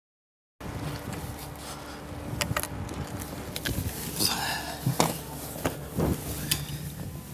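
After a second of silence, a person squeezes through a small submersible hatch: fabric rustling and scattered knocks and bumps against the hull over a steady low hum.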